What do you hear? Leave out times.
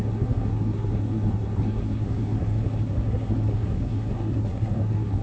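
Vehicle engine idling steadily, a low even hum, with a few sharp single clicks scattered through.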